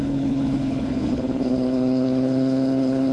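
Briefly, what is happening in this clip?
2013 BMW S1000RR's inline-four engine through a decat aftermarket exhaust, heard from the rider's seat. It revs up hard and rolls off again and again as the bike accelerates out of bends and slows into them.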